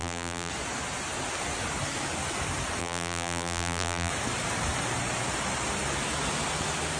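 Muddy floodwater rushing across a road in a fast, steady flow.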